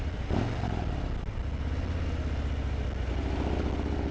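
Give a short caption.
2017 Harley-Davidson Road Glide Special's Milwaukee-Eight 107 V-twin engine running on the move, with wind and road noise.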